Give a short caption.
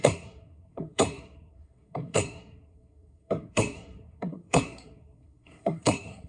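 A hammer repeatedly striking a long tap-down tool, the 'slapper tapper', held against the steel quarter panel of a classic Ford Thunderbird, knocking down the high crown of a wave in paintless dent repair.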